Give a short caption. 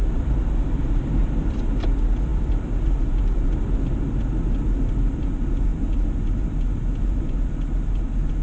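Car driving along a road.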